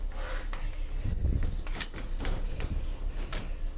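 Clothing rubbing over a body-worn camera's microphone, with a run of irregular sharp clicks and knocks from handling in a vehicle's cargo area.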